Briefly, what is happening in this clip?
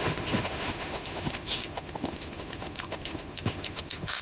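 A small child biting and chewing raw green radish: crisp crunches as she chews.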